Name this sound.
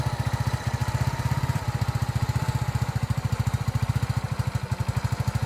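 motorcycle engine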